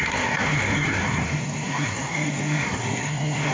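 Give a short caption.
Hotpoint Ariston front-loading washing machine spinning at full speed, a steady machine hum with scattered faint clicks.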